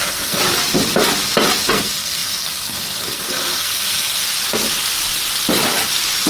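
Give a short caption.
Fish pieces sizzling in hot oil on a large tawa.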